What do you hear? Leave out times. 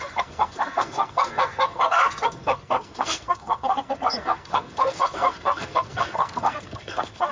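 Chickens clucking in a fast, continuous run of short notes.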